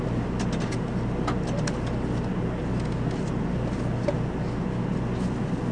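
Inside a Series 500 Shinkansen car as the train starts to roll slowly away from the platform: a steady low drone from the train's running equipment, with a few faint scattered clicks and knocks.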